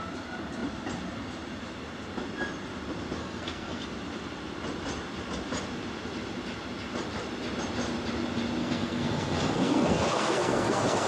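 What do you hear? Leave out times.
Long container freight train running past, its wagons' wheels clicking steadily over rail joints and points.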